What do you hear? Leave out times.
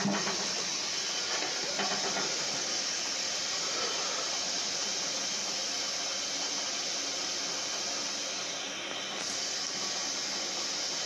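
Antique Japanese kettle heating on a gas stove, giving off a steady hiss of steam as the water nears the boil.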